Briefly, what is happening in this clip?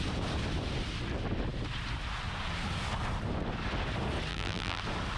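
Wind buffeting the microphone of a camera moving downhill with a skier, a steady rumbling roar, with the hiss of skis sliding on groomed snow swelling now and then.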